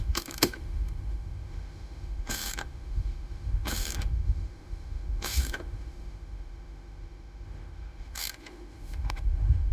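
Ratchet wrench clicking in four short strokes a second or more apart, tightening a threaded fitting on an Evinrude outboard. A few sharp metal clicks come about half a second in.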